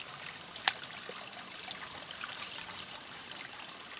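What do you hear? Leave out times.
Shallow river water flowing and trickling steadily over stones.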